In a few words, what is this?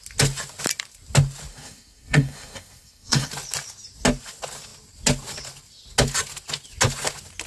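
pick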